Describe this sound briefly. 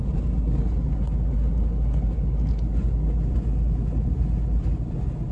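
Steady low rumble of a car driving at highway speed, heard from inside the cabin: tyre and road noise with the engine underneath. It starts abruptly after a brief cut to silence.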